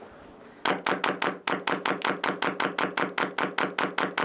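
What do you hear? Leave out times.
Airsoft rifle firing close to the microphone.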